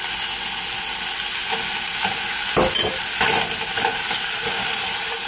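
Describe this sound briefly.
Beef strips and sliced peppers, carrot and celery sizzling steadily in a hot Kobach fry pan while a spatula stirs and scrapes them.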